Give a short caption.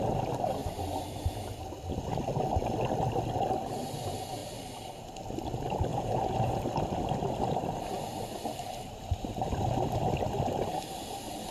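Scuba diver breathing through a regulator underwater.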